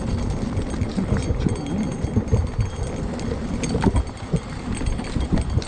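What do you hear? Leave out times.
Mountain bike riding over rocky singletrack: a continuous rumble and clatter of tyres, fork and chain over loose stones, with frequent sharp knocks as the wheels hit rocks.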